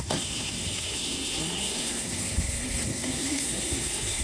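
Razor electric dirt bike's motor and chain drive whining, rising slowly in pitch as the bike speeds up on its 48-volt lithium battery, with a couple of sharp clicks right at the start.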